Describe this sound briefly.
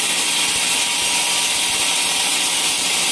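Band sawmill blade cutting lengthwise through a large teak log, running steadily with a constant low hum from the mill's drive under the hiss of the cut.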